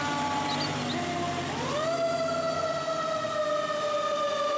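Fire engine siren wailing: the tone slides down, rises sharply about two seconds in, then slowly falls again, over the low rumble of the truck's engine.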